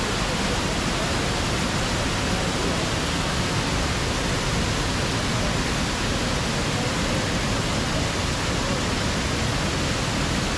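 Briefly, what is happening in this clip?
Manavgat Waterfall, river water dropping over a cliff three to four metres high: a steady, loud rush of falling water with no pauses.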